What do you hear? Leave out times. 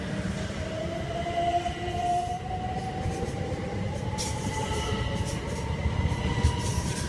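c2c Class 357 Electrostar electric multiple unit pulling out and accelerating: its traction whine rises steadily in pitch over a low rumble.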